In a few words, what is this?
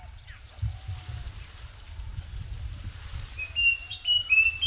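bird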